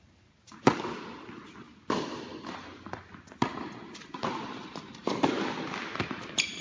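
Tennis balls struck by rackets: a sharp serve hit about half a second in, then a rally of hits roughly every second and a half, each crack echoing in a large indoor hall. A short high squeak comes near the end.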